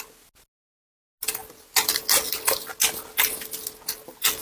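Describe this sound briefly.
Close-miked eating sounds: wet chewing clicks and crisp crackling of fresh lettuce leaves being torn and folded with plastic-gloved hands.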